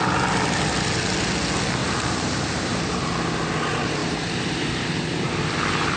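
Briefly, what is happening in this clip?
F4U Corsair's Pratt & Whitney R-2800 radial engine and propeller running at high power on the takeoff run.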